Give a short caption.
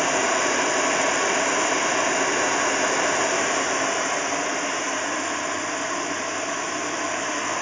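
Large Freeze-Breeze air rotor fan running at full mains power, a steady motor whir with air rushing out.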